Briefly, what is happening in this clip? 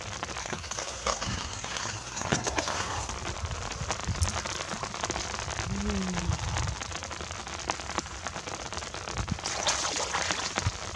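Steady rain pattering on shallow floodwater and wet grass, with a few sharper splashes or knocks from wading in the water.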